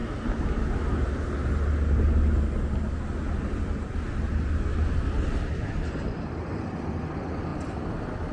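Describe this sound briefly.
Street traffic with a motor vehicle passing close by.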